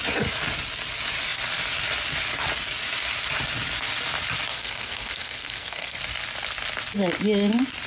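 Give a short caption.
Flat egg noodles and minced meat sizzling as they stir-fry in a frying pan, with the utensil tossing them clicking and scraping against the pan many times.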